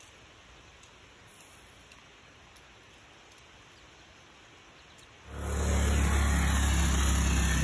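A faint steady hiss with a few light ticks. About five seconds in, a sudden loud rush of wind and rain noise hits the microphone, heavy and rumbling in the low end, and carries on to the end.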